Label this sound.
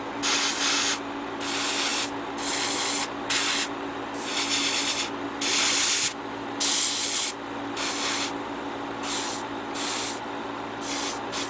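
airbrush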